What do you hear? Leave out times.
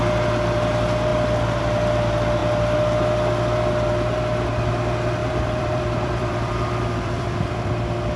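Kubota tractor's diesel engine running steadily under load while its rear rotary tiller churns through a flooded rice paddy, with a steady whine above the engine hum.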